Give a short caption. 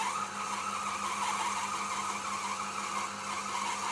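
Small metal lathe motor starting and running with a steady hum. For most of the time a cutting tool takes a first roughing pass along a spinning metal bar, turning its diameter down, and the cut adds a rough hiss over the hum with one brief break early on. The cut ends, the motor runs on alone.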